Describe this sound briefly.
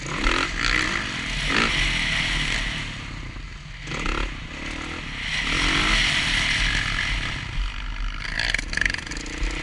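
Dirt bike engine ridden hard, revving up and easing off over and over as the rider works the throttle and shifts, with brief drops in loudness where the throttle is rolled off.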